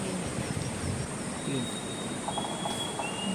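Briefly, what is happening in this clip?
Forest ambience: a steady high insect drone.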